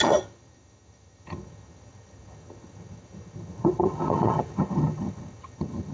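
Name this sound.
jar lid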